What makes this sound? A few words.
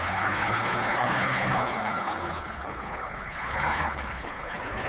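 pickup truck engine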